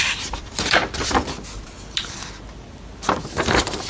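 Sheet of printed paper ephemera rustling and crinkling as it is unfolded and turned over by hand, in a few short rustles with a sharp tick about two seconds in.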